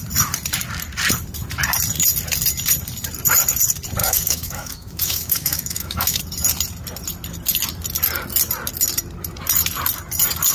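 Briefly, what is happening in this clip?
Two huskies play-fighting.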